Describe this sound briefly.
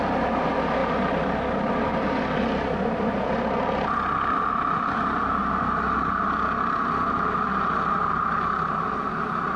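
Air ambulance helicopter's turbine engines and rotor running steadily with a whine as it lifts and climbs away.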